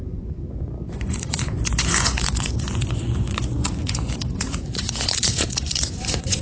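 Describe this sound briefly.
Foil-lined fruit-snack wrapper being crinkled and torn open by hand.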